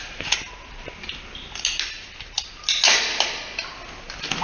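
Tyvek tape being handled during a puncture repair on an inflatable boat: an irregular series of sharp clicks and crinkles, some louder snips clustered about one and a half and two and a half seconds in.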